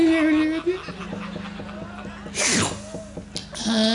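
A puppeteer's voice trails off in a drawn-out, pitched cry. About two-thirds of the way in comes one short, loud sneeze-like burst, and shortly after, a single sharp knock.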